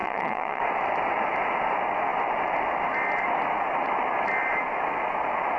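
Static-filled AM broadcast from a Sangean portable radio's speaker: a steady hiss, broken three times, about a second and a half apart, by short two-tone data bursts. These are the Emergency Alert System end-of-message code closing a Required Weekly Test.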